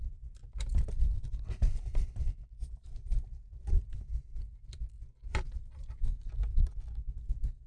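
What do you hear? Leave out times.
Small screwdriver scraping, clicking and turning against a laptop's metal hinge and plastic casing, with irregular dull bumps as the laptop and screen are handled.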